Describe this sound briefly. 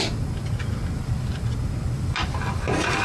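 Hard plastic case parts of a Fluke 87 multimeter clicking and knocking as the case halves are pulled apart and set down on a table.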